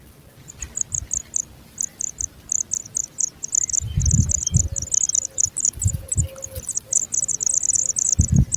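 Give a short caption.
Pipit nestlings begging.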